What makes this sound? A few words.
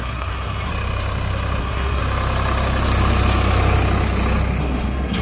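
tractor engine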